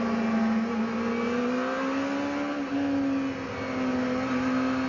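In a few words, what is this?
motorcycle engine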